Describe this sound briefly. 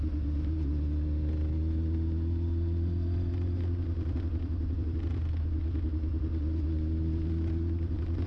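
A road vehicle's engine running while driving, over a deep steady drone, its pitch rising and falling as the revs change.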